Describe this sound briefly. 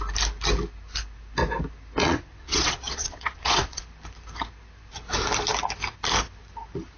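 Irregular rustling, crinkling and scraping of packaging and small items being handled, in short uneven spells.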